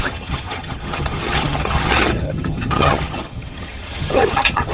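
A hunting day pack being handled and adjusted: fabric rustling and straps sliding, with a few sharp clicks near the end.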